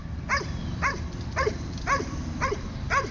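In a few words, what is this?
dog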